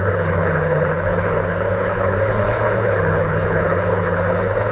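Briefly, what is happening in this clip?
Blade 350 QX quadcopter's electric motors and propellers buzzing steadily, heard from a camera mounted on it, the pitch wavering up and down with the throttle.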